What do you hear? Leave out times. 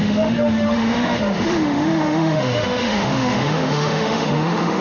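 Autocross touring-class race car engines running hard on a dirt track. They rev up and fall back again and again as the cars accelerate and back off for the corners.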